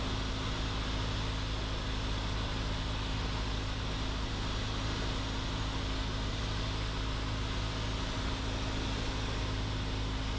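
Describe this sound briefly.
Piper PA-28 Archer's four-cylinder Lycoming piston engine and propeller running steadily, heard inside the cabin as an even, low drone.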